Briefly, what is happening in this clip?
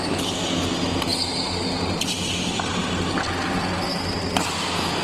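Badminton doubles rally: a few sharp racket hits on the shuttlecock and short high squeaks of court shoes on the floor, over the background noise of a busy sports hall.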